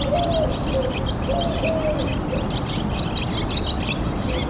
Chaumont-Gistoux, Belgique - Swallows
Swallows concert near an old farm. It was the end of the nap, they all went in the wind just after the recording.